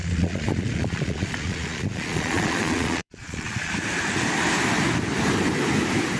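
Small sea waves breaking on the shore and washing up the beach in foam, a steady rush that swells as each wave breaks. Wind buffets the microphone. The sound cuts out completely for an instant a little before halfway.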